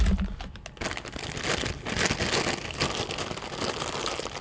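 Crinkly rustling of fluffy fibre stuffing being handled and pulled apart into tufts for stuffing a knit glove plush, with a thump right at the start.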